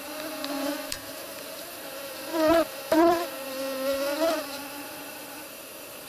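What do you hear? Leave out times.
Mosquitoes whining close to the microphone.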